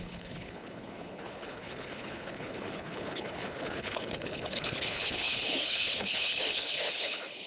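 Wind rushing over the microphone of a camera on a model glider flying low over the beach, a noisy rush that grows louder in the second half, with scattered ticks.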